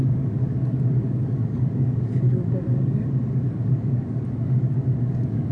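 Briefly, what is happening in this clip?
Steady drone of an airliner in flight, heard inside the passenger cabin: engine and airflow noise with a strong low hum.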